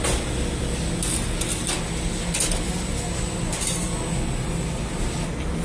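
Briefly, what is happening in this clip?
Steady low rumble with about a dozen sharp clicks and knocks scattered through it.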